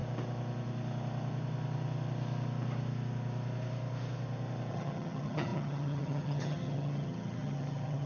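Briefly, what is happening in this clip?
Steady electric hum of an industrial sewing machine's motor running idle, with a few faint taps.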